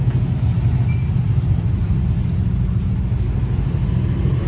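Steady low mechanical hum of running machinery, an engine-like drone that holds level throughout.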